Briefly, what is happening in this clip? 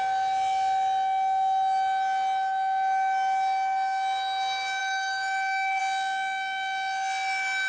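Federal Signal 2001-SRNB rotating electromechanical warning siren sounding a steady single-pitch tone during a monthly test. Its loudness swells and dips as the horn rotates.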